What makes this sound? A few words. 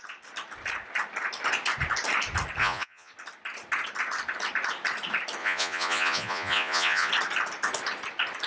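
applause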